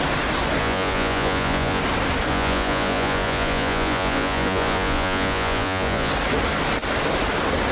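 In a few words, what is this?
thunderstorm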